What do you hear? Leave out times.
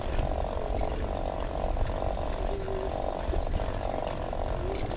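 Bicycle rolling along a paved cycle path: a steady, evenly pulsing whirr from the moving bike.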